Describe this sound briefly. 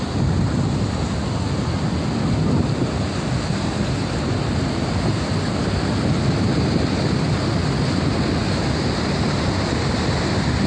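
Niagara Falls.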